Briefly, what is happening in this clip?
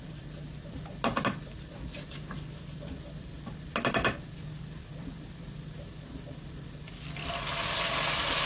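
A plastic spatula stirring and scraping tarhana powder through hot oil and mince in a nonstick pot, with light crackling sizzle and many small scraping clicks over a low steady hum.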